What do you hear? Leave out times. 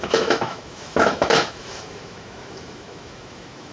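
Short rustles and light knocks from gloved hands handling plastic cups and paint containers, in three brief bursts.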